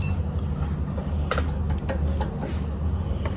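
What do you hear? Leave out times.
A few light metallic clicks and taps from a piercing valve and its bolts being handled and tightened on a copper refrigerant line, over a low steady hum.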